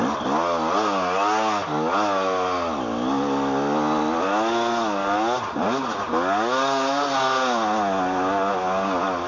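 KTM EXC two-stroke enduro motorcycle engine revving hard as it is ridden up a trail. Its pitch rises and falls repeatedly as the throttle is opened and closed, with brief drops about three and five and a half seconds in.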